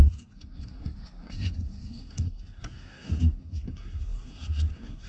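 Dodge Grand Caravan's underbody spare-tire cable winch being cranked with a long T-handle rod: irregular clicks and low knocks as the cable draws the spare tire up under the van toward snug.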